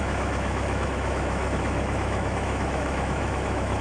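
A fishing boat's engine running steadily, a low even drone.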